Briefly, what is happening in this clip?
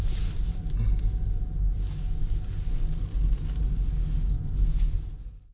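Low rumble of a car rolling slowly through a parking lot, heard from inside the cabin.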